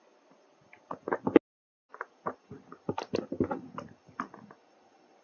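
A string of small, sharp clicks and crackles from a baby macaque fidgeting and handling something small on a rock. There is a short cluster about a second in, a brief dropout, then a denser run from about two to four and a half seconds in.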